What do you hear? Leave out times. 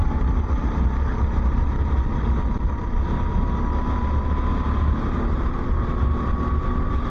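Go-kart engine running hard at racing speed, heard from onboard, its pitch rising and falling with the throttle over a heavy low rumble.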